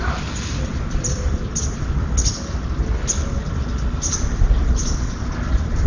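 Wind rumbling on the microphone, with a series of short, high-pitched chirps about once a second.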